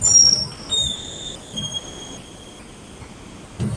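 Three short, high-pitched chirping tones, each lower than the one before, within the first three seconds over faint room noise.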